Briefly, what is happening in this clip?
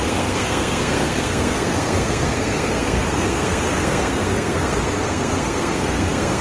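Rushing water of a rain-swollen rocky hill stream cascading over boulders, a steady loud rush.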